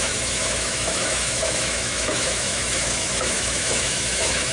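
Cubed chicken and vegetables sizzling in an electric skillet with a steady hiss, stirred with a wooden spatula that scrapes and taps lightly against the pan a few times.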